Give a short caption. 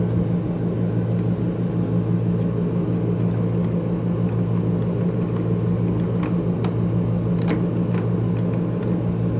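Steady low machine hum with a few light clicks from a small screwdriver working a terminal screw.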